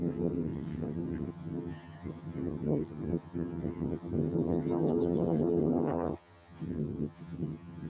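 Wind buffeting the microphone: a gusty low rumble that drops away suddenly about six seconds in.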